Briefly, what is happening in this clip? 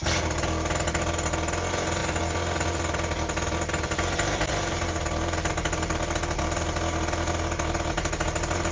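A 50cc two-stroke pocket bike engine is pull-started, catches almost at once, and runs steadily.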